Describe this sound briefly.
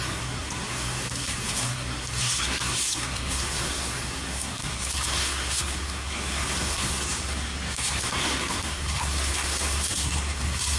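Scattered light clicks, knocks and scrapes of split wood sticks being handled and pushed into the side feed hole of a small metal hobo stove.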